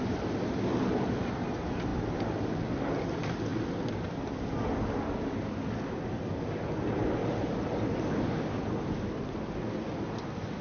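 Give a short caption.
Steady low rumble of an Airbus A330-200's jet engines, with wind buffeting the microphone.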